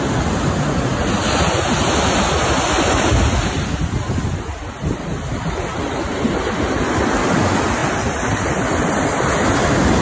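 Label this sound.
ocean surf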